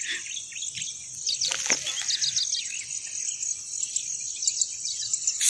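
Open-grassland chorus: insects trilling steadily with many small birds chirping in quick, high notes. A brief rush of noise comes near the end.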